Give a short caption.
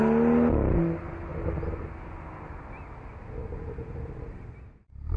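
BMW M235i's turbocharged inline-six through a Tuningwerk rear silencer, accelerating hard in two short takes. Its note rises in pitch each time.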